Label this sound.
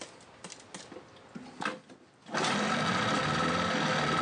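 outboard motor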